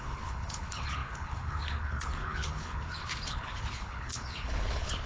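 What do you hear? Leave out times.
Fox squirrel crunching seeds and nuts from a feeder bowl: many short, sharp cracking clicks. Small birds chirp in the background, over a low steady rumble.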